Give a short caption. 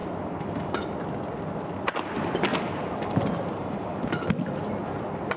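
Badminton rally.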